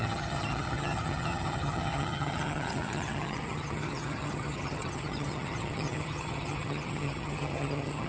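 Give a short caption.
Train rumbling steadily, slowly fading as it moves away.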